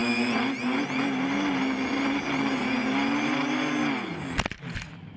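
Quadcopter's 2300kv brushless motors and propellers running with a steady buzzing whine. About four seconds in, the pitch drops as it comes down onto the grass. Two sharp knocks follow as it touches down, and the motors wind down.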